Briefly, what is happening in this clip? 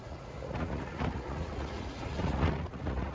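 Helicopter running, its rotor and engine noise heard with irregular wind buffeting on the microphone.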